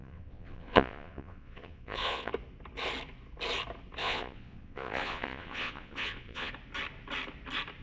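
Socket ratchet wrench on a long extension being worked back and forth, its pawl clicking in a short burst on each stroke, about a dozen strokes at a little under two a second. A single sharp click about half a second in is the loudest sound.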